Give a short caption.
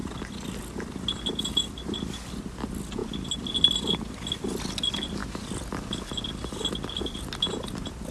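Domestic cat purring steadily and faintly, with occasional small clicks.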